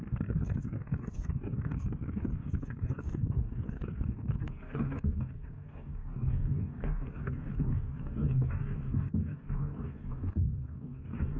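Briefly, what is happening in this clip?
Water rushing and slapping against a surfski's hull as it is paddled at race pace through light chop, with the splash of the paddle blades going in at each stroke.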